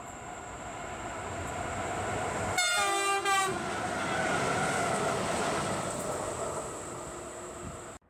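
Freight train hauled by two electric locomotives approaching and passing close by, its running noise growing steadily louder. About two and a half seconds in, the lead locomotive sounds its horn in two short blasts, each a chord of several notes. The sound cuts off suddenly near the end.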